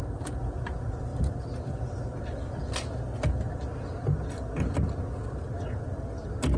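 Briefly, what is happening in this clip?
Plastic clicks and knocks as an Intec carbon-fiber tail light housing is pushed into place on a Subaru BRZ's rear body panel, about half a dozen separate knocks.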